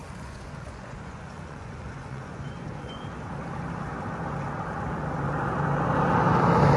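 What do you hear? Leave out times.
Road traffic.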